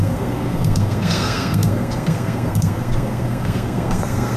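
Computer mouse clicking: a few quick pairs of sharp clicks, about a second apart, over a low steady hum.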